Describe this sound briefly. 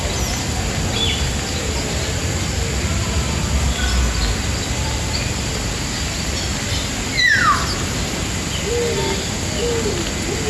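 Birds calling in a tropical aviary over a steady low rumble of outdoor background noise.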